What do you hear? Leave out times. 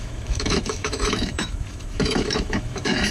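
Metal clinking, rattling and scraping in quick clusters as a piece of sheet-metal flashing is worked in among concrete roof tiles.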